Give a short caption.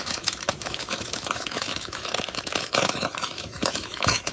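Plastic wrapper of a trading-card multi-pack being torn open and crumpled by gloved hands: a dense, continuous crackling.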